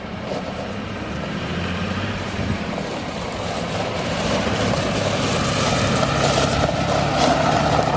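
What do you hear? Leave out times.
5.9-litre Cummins inline-six turbodiesel of a 2003 Dodge Ram 3500 idling at a steady pitch.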